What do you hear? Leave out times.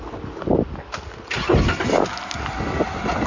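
Knocks and thumps of a person clambering over the spare tyre into the open back of a soft-top Jeep Wrangler, over the steady sound of a vehicle running.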